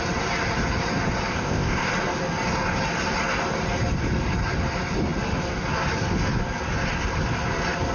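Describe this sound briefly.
Coal-fired cog railway steam locomotive Ammonoosuc working hard up a steep trestle: a loud, steady rumble and rush of exhaust without clearly separate chuffs.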